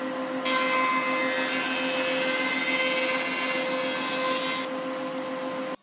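Stationary drum sander running with a steady motor hum. From about a second in until about a second before the end, a harsher hiss rises over it as the end-grain board is sanded. The sound cuts off suddenly near the end.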